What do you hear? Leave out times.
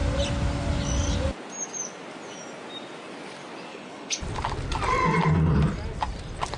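Horses.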